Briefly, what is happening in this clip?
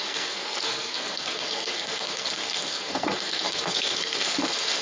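Beef-mince gola kababs sizzling in hot oil in a non-stick frying pan as they are laid in one by one to shallow-fry. The crackling sizzle grows louder as more kababs go in.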